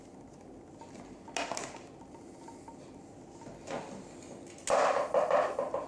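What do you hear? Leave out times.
Hard plastic clicks and clatter as the clear dust bin is unlatched from a cordless vacuum's handheld unit and its cylindrical filter is pulled out.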